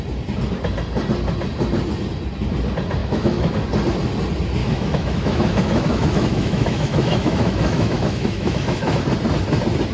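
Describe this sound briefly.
Freight cars rolling past on the rails.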